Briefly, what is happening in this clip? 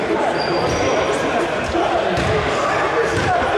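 A basketball bouncing on a hardwood court in a large hall, mixed with players' voices calling out and short high squeaks scattered through the play.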